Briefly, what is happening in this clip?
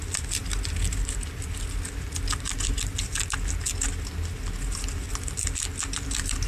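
Guinea pigs biting and chewing crisp romaine lettuce up close.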